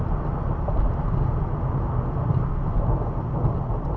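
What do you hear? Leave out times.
Car on the move: steady road and engine rumble, strongest in the low end.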